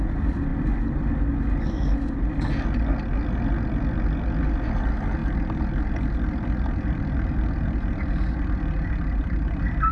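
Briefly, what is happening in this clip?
Steady wind rush and rumble on the microphone of a bike-mounted camera while riding along a paved street.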